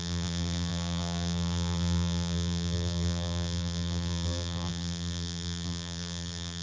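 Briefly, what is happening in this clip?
Steady, high-pitched chorus of insects in the forest.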